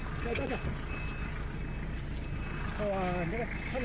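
A farm tractor's engine running steadily while its front loader works close by, with a faint high beep-like tone that comes and goes. Short bits of voices come in about half a second in and again near the end.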